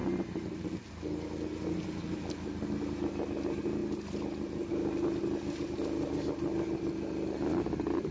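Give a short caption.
Can-Am Outlander ATV engine revving hard while the quad sits stuck in deep mud.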